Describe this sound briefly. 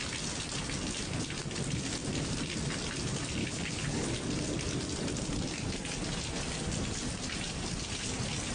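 Heavy rain falling steadily, with two long rolls of thunder.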